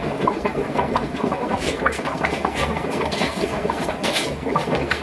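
A metal serving spoon scoops from a cooking pot of coconut-milk fish stew and spoons it onto a plate of rice. Small scattered clicks and liquid dripping, with a sharper clink about four and a half seconds in.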